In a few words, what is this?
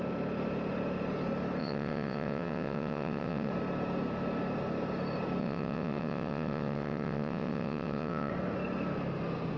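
scooter engine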